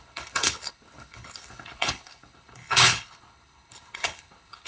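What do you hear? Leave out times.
Clear cellophane wrap on a perfume box crackling as gloved fingers peel it off, in about seven short, sharp crackles.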